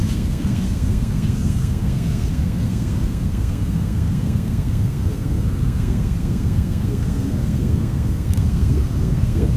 mahlow, nachtbucht/mahlower seegraben: mauerweg - borderline: berlin wall trail
a plane crossing the sky, ramblers, cyclists
borderline: october 1, 2011